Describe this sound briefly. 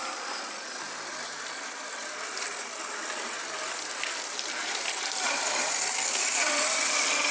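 RC scale crawler's electric motor and geared drivetrain whining as the truck crawls over rock, the pitch wavering with the throttle.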